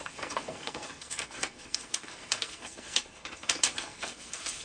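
A plastic packet crinkling and thin steel shims clicking against each other as a shim is taken from a shim pack; a scatter of light, irregular clicks, the sharpest a little before the end.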